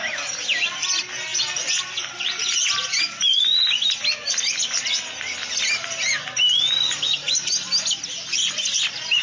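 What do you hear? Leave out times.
Oriental magpie-robin (kacer) singing: a fast, varied, unbroken run of whistles, chirps and arching notes.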